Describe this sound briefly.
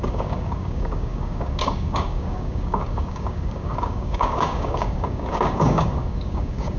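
A Warn ProVantage 2500 ATV winch being handled and slid into its mount on the ATV's front: scattered metal clunks and scrapes.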